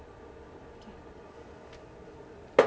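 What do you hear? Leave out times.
Kitchenware clinking and clattering.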